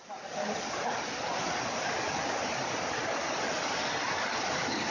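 Steady rush of heavy rain and fast-flowing floodwater, coming in about half a second in and holding even.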